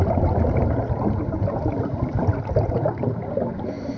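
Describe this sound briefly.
Scuba diver breathing through a regulator underwater: a short hiss on each inhale.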